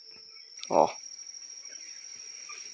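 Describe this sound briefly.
Steady high-pitched chirring of forest insects.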